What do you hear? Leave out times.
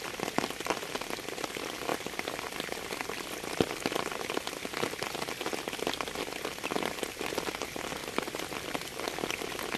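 Steady rain falling on a surface, a dense, irregular spatter of individual drop ticks over an even hiss.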